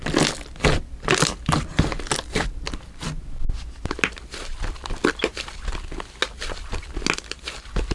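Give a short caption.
White slime being stretched, folded and pressed flat by hand, giving dense crackling and popping as its air pockets squish.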